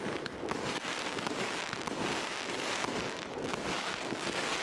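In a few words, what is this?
fireworks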